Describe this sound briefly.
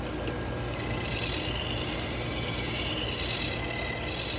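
AMK-75 belt sharpener running with a steady motor hum and a belt hiss.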